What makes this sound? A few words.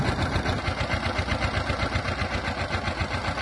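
toy motor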